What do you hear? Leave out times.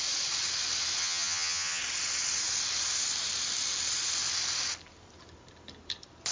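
Aerosol spray lubricant (WD-40) hissing out of a thin extension straw onto a rusty adjustable wrench's adjuster, in eight separate bursts.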